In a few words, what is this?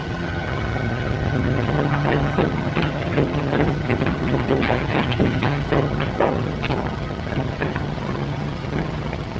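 film music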